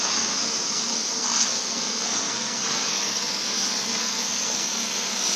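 Steady rushing air noise with a low hum from the plasma cutting machine's equipment, like a fan or air flow running. About five and a half seconds in it gets a little louder and a steady high whine joins it.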